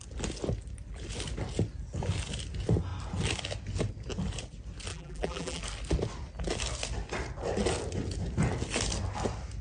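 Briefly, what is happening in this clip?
Sulcata tortoise biting and crunching through its food: a run of irregular soft crunches.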